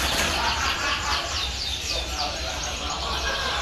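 A dense chorus of caged birds chirping: many short, overlapping chirps, each falling in pitch.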